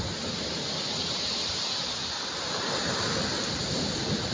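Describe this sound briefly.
Ocean surf breaking and washing up a pebble beach: a continuous rushing that swells and eases with the waves.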